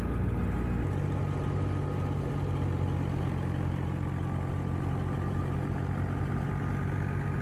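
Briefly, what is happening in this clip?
Tractor-powered wheat thresher running with the tractor's engine driving it: a loud, steady mechanical drone under a high steady whine.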